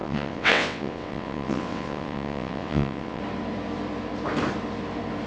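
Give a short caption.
Wooden wall boards being pried off and handled.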